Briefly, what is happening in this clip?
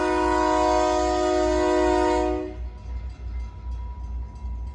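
A railroad crossing bell ringing rapidly over the deep rumble of approaching GP39-2 diesel freight locomotives.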